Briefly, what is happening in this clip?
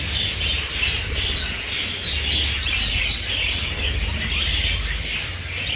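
A flock of budgerigars chattering and chirping continuously, a dense, busy twitter with no breaks.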